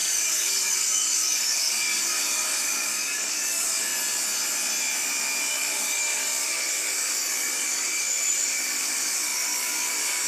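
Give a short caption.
Benchtop table saw running and ripping a long pallet slat lengthwise on a bevel, its blade tilted to 18 degrees: a loud, steady cutting noise of the blade in the wood.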